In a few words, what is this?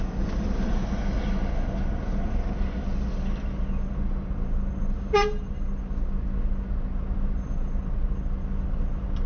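truck engine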